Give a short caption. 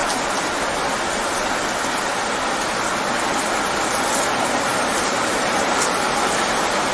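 Rain falling fast on wet pavement: a steady, even hiss of splashing drops, with a few sharper single drop ticks now and then.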